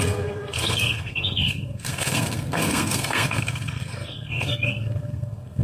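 Dry twigs, bamboo litter and dead leaves crackling and rustling as someone pushes through dry brush, with a sharp snap just past the middle and a low thump near the end. Short bird chirps come twice, about half a second in and again about four and a half seconds in.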